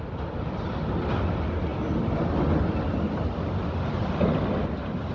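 Large cruise ship manoeuvring close alongside the quay: a steady low rumble, with wind noise on the microphone and a brief louder swell about four and a half seconds in.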